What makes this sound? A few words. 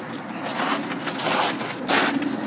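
footsteps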